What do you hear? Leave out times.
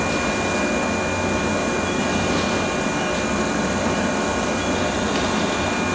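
Electric commuter trains standing at a station platform.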